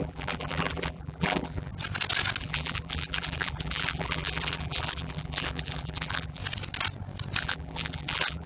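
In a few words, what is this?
glass and dough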